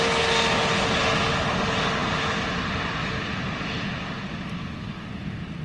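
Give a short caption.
Jet airliner engines on final approach.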